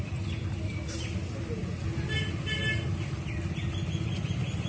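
Street traffic: a steady low rumble of vehicles, with two short high-pitched sounds about halfway through.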